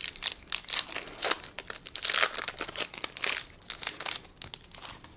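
Foil wrapper of a baseball card pack crinkling as it is torn open by hand: a rapid run of sharp crackles that thins out near the end.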